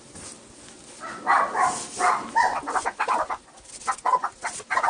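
An animal calling in a quick run of short pitched calls, starting about a second in.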